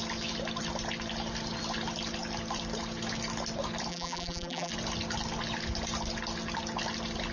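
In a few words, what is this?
background noise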